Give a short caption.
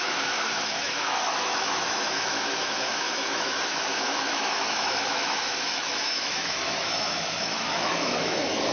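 Twin turboprop engines of a de Havilland Canada Twin Otter floatplane running steadily, heard from inside the cockpit as it moves on the water, a loud, even turbine-and-propeller noise.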